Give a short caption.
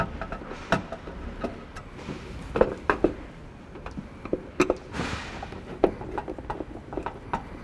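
Screws being taken out of a thermoelectric wine cooler's sheet-metal back panel.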